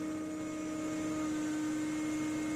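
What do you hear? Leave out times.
A fishing trawler's deck machinery runs steadily as the net drum hauls the trawl net aboard: a loud, constant mechanical hum with a strong low tone.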